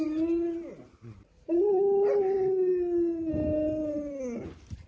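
Husky howling: a short howl, then a longer one of about three seconds that drops in pitch as it ends.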